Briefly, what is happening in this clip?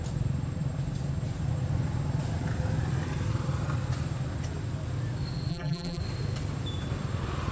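A steady low rumble.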